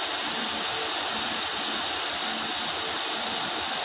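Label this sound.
welding arc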